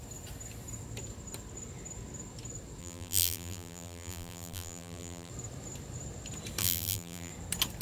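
Hand ratchet and socket loosening the injector hold-down and oil-spout bolts on a 7.3L Powerstroke diesel: scattered metallic clicks and clinks, loudest about three seconds in and again around six and a half and seven and a half seconds in, over a faint steady high whine.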